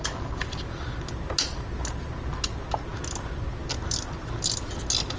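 Ratcheting wrench working the intake manifold bolts: scattered sharp metal clicks and a few short runs of ratchet ticking.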